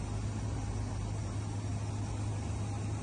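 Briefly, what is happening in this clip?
Cessna 152's four-cylinder Lycoming O-235 engine and propeller running steadily in flight, heard inside the cockpit as a loud, even drone with a strong low hum and airflow noise.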